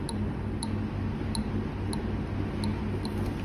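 Light, sharp, irregular clicks about two a second from a hobby knife blade working a tiny metal model turret, over a steady low hum.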